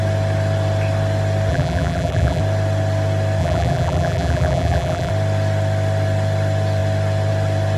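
Hot air rework station blowing steadily: an even hum of its blower with a rushing air hiss, as the nozzle heats surface-mount resistors on solder paste up to reflow.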